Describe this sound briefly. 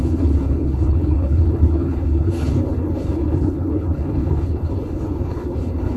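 Elevator car travelling between floors.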